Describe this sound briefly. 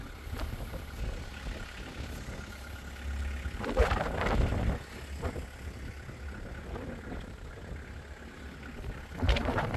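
Wind buffeting the microphone, heard as a low rumble that rises and falls, under a man's voice talking in short stretches.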